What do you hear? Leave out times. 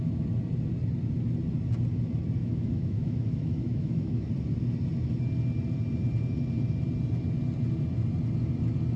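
Steady low roar inside the cabin of a Boeing 777-200ER in flight, from the engines and the airflow over the fuselage.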